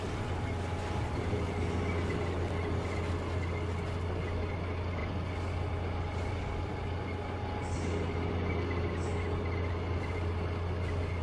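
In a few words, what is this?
diesel engine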